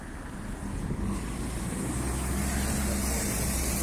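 LiAZ 5292 city bus pulling away from the stop, its engine running with a deep steady hum that grows louder from about a second in as it moves off.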